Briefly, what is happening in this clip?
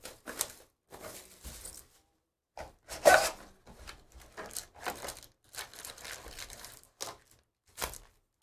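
A trading-card hobby box being torn open and its foil card packs pulled out and stacked: a run of short tearing, crinkling and rustling sounds.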